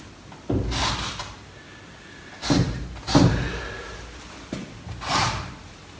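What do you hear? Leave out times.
Paintbrush strokes of oil paint on the picture surface: about five soft, short swishes spaced unevenly over quiet studio room tone.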